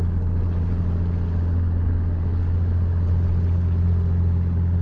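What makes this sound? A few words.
boat engine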